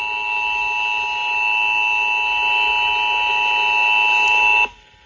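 Emergency Alert System attention signal, the steady two-tone alert tone, broadcast on FM and played through a Midland alert radio's small speaker. It marks the start of an EAS test message and cuts off abruptly about four and a half seconds in.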